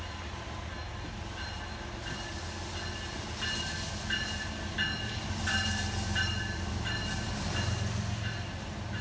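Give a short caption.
Freight trains rolling past at close range.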